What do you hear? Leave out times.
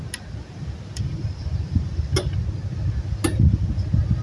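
Single-phase solar PV inverter giving faint, sharp clicks, about seven at uneven intervals, over a low rumble as it counts down to grid connection and starts up.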